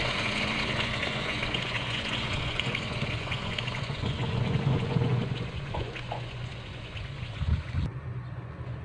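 Water pouring into a frying pan of cut vegetables, the stream splashing and fading away over several seconds. A soft low thump comes near the end.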